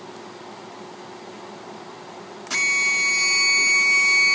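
Stepcraft 840 CNC router's stepper motors starting to drive the gantry toward its home position: a sudden steady high-pitched whine of several tones begins a little over halfway through. Before it only a faint low hum is heard.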